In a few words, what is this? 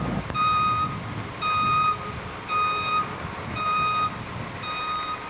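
backup alarm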